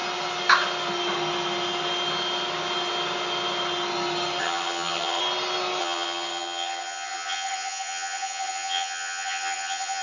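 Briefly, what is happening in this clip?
Electric hand mixer running steadily with a motor whine, its beaters whipping eggs and powdered sugar into a foam.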